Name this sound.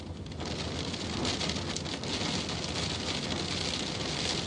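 rain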